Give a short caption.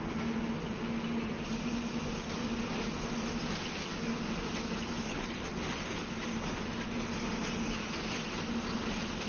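Steady running noise inside a moving vehicle at cruising speed: rushing wind and rumble with a constant low hum.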